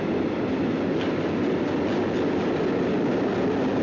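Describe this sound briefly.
Freight train running through a station at speed.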